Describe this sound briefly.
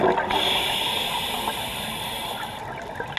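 Scuba diver breathing through a regulator underwater.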